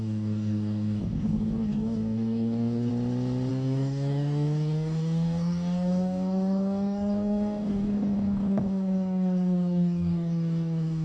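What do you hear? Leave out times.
BMW S1000R's inline-four engine pulling and easing off through a run of bends.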